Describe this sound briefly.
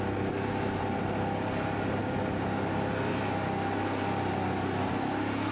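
Quad bike engine running steadily under way, heard from on board.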